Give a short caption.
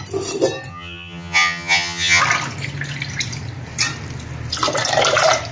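Steel ladle stirring sambar in a pressure-cooker pot, scraping and clinking against the metal sides, while water is poured in from a steel glass.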